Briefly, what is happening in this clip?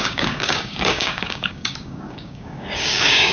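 A plastic instant-noodle packet crinkling and a fork clicking against a bowl.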